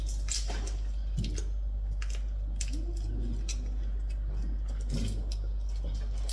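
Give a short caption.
Scattered small crinkles and clicks of a stock cube's wrapper being peeled open, the cube crumbled into a pot, over a steady low hum.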